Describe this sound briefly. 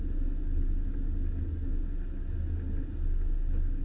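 Vintage Dodge Power Wagon truck running over a trail, mostly a deep low engine rumble that swells and eases a few times.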